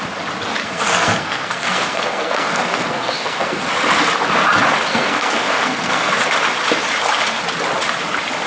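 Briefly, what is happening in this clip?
Elephants wading and drinking in a waterhole: continuous water sloshing and splashing, with many short splashes as trunks and legs strike the water.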